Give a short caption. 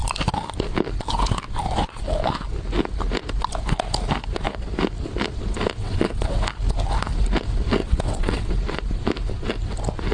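Close-miked biting and chewing of a chunk of dry loess clay: dense, constant crunching and crackling, over a steady low hum.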